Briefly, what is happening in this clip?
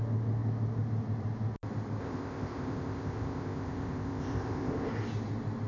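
A steady, low engine hum with a fast, even throb.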